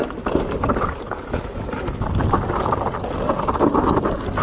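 Mountain bike riding fast over rough, rocky trail: a continuous clatter of knocks and rattles from the tyres and bike, with wind buffeting the microphone.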